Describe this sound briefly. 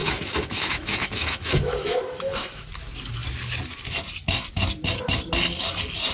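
A hand tool scraping and scrubbing the rusty rear drum brake assembly of a Ford Transit MK6 in quick back-and-forth strokes.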